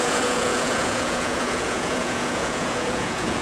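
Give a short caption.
MTR C-Train electric multiple unit running through an underground station at close range: a steady, loud rail and running noise with a faint steady motor hum.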